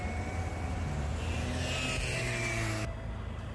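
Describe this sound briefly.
Street traffic: cars and a city bus driving past, a steady engine rumble with tyre noise on the road.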